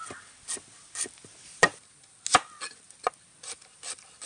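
Repeated chopping strikes on wood: about ten sharp knocks at an uneven pace, the two loudest near the middle.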